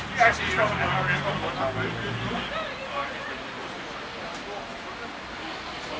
Recording in front of Laverys Bar, security guard controlling the queue of people entering the bar, security taking the temperature of people before entering, passerby, chatter, opening and closing of the bar doors. This is a day before Lockdown 2 in Belfast.